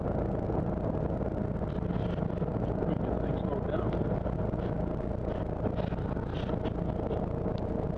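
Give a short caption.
Cessna 172's piston engine and propeller heard from inside the cabin: a steady, even drone with a held tone, as the plane rolls along the runway.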